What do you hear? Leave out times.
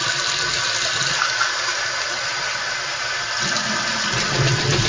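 Bathroom tap running into a sink, the stream splashing into a small cup held under it as parts are rinsed.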